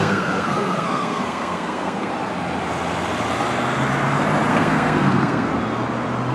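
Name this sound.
fire engine siren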